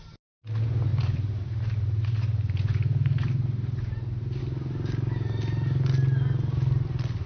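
Motorcycle engine running steadily, starting about half a second in, its pitch rising slightly near the end, with faint regular clicks about twice a second.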